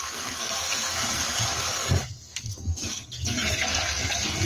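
Cold tap water running hard into a plastic bowl of cooked noodles in a stainless-steel sink as hands rub the noodles to rinse them. About two seconds in there is a dull knock and the flow stops, then water pours again as the bowl is tipped to drain over its rim into the sink.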